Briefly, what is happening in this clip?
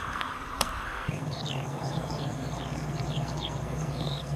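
Songbirds chirping outdoors.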